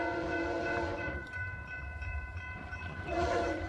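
Diesel locomotive air horn sounding for a grade crossing: one blast that ends about one and a half seconds in, then a short blast near the end. Under it the crossing bell rings steadily, with a low rumble of the approaching train.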